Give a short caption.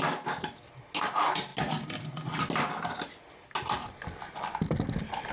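A Tech Deck fingerboard clattering on a stone countertop and a plastic sign obstacle: the small wheels and deck clack and knock in irregular flurries as tricks are tried, with brief pauses between runs.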